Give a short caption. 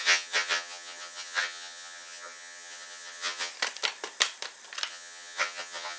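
A foil hop packet crinkling and crackling in irregular bursts as it is shaken and tapped to empty the hops into the brew pot. A faint steady hiss from the wort at a rolling boil runs underneath.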